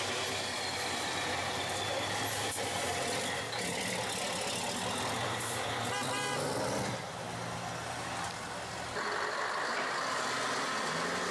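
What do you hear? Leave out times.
Heavy truck V8 diesel engines, a Mercedes and a Scania 164L 580, running loud through open exhaust pipes, idling and being revved.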